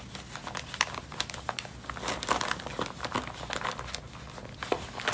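Gift-wrapping paper crinkling in quick, irregular crackles as a longhaired dachshund noses and paws at a wrapped present.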